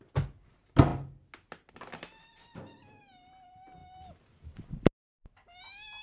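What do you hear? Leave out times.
Kittens meowing over and over, many short high mews that rise and fall in pitch, some overlapping. A few sharp knocks and thumps come between them.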